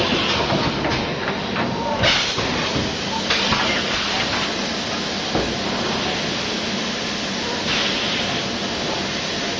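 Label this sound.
blow molding machine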